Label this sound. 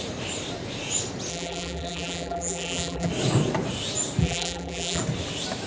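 bird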